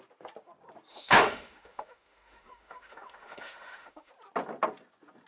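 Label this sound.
wooden planks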